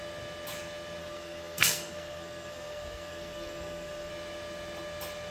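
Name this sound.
welding arc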